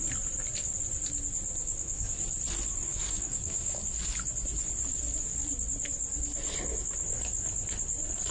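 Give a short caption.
Crickets trilling steadily at a high pitch, over scattered soft clicks and smacks of a hand mixing rice and curry on a plate and of chewing.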